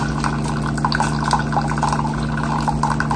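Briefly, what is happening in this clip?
Keurig single-serve coffee maker brewing, its pump humming steadily while a thin stream of coffee pours into a ceramic mug.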